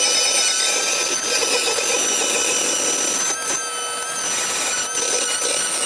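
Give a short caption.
Dremel rotary tool cutting a speaker hole in a fiberglass boat panel: a high whine that wavers and dips in pitch as the bit bites, with a shop vac running alongside.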